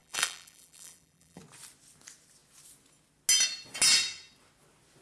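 Forged kitchen knife chopping through paper onto a wooden cutting board: two sharp chops at the start, then a few lighter taps. About three seconds in come two louder scraping, rustling sounds, with the steel blade set down flat on the board and the paper scraps handled.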